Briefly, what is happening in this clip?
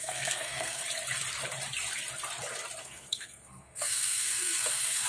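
A kitchen tap runs into a sink while thin papaya slices are rinsed in a steel bowl, the water splashing unevenly.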